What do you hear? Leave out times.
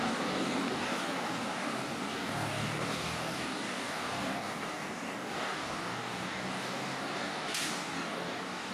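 Street traffic noise with cars driving past.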